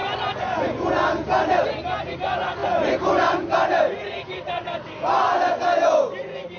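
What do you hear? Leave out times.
A crowd of male student protesters shouting slogans together, many voices loud and continuous.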